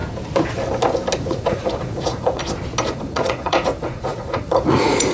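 An irregular run of small metallic clicks and clacks from hand tools and bolts being worked on the motorcycle's rear hardware, with a brief louder rustle about four and a half seconds in.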